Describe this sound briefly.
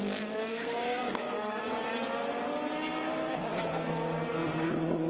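Several race car engines accelerating out of a corner at full throttle.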